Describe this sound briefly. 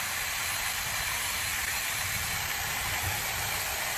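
Small air-powered spot polisher with a foam pad running steadily against car paint, with an even hiss of air, during paint correction of the scratched clear coat.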